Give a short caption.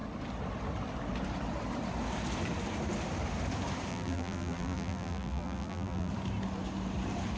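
Street traffic noise.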